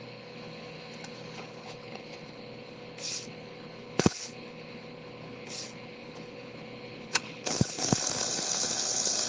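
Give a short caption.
MIG welding arc on a steel T-joint.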